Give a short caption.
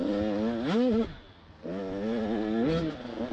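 Supermini motocross bikes racing, their engines revving up and falling back again and again as the throttle is worked.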